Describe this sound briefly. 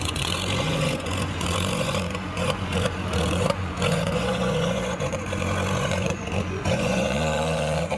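Engine of a modified off-road 4x4 competition vehicle being revved in short repeated bursts while crawling over rock.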